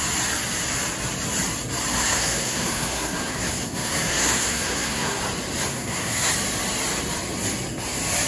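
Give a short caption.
Carpet extraction wand spraying cleaning solution and drawing it back up under strong vacuum suction.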